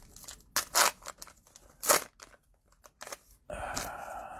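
Trading-card pack's plastic cello wrapper being torn and crinkled by hand: a few short, sharp rips, then a longer rustle about three and a half seconds in.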